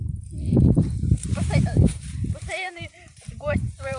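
Irregular low rumbling thumps on the phone microphone. In the second half comes a high-pitched wavering voice, unclear and seemingly at a distance.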